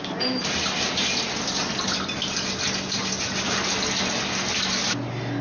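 Water running steadily from a faucet into a sink. It starts about half a second in and cuts off abruptly near the end.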